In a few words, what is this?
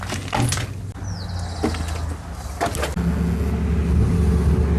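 footsteps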